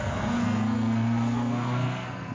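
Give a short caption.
Historic rally cars accelerating hard past, one after another, each engine note climbing and dropping back in steps as it shifts up through the gears.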